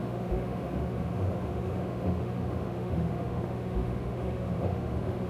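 Microwave oven running with a steady hum, a faint steady tone riding above it.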